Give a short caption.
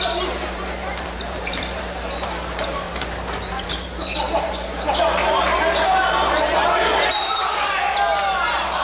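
Basketball bouncing and players' feet on a hardwood gym floor during live play, over spectators talking and calling out in the gym.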